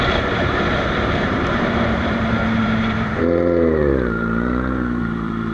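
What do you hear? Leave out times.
Motorcycle engine pulling through the gears on the move.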